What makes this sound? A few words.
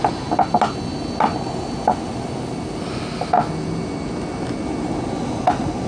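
clicks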